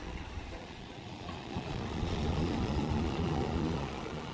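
Small surf breaking on a sandy beach, one wave surging in and washing up the shore, rising to its loudest about three seconds in and then fading.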